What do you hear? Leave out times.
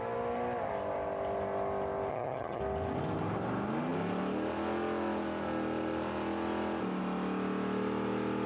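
Big-block Ford Mustang drag car running at full throttle down the strip.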